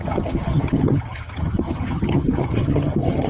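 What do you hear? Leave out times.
Horse's hooves clip-clopping under a rider, heard from the saddle.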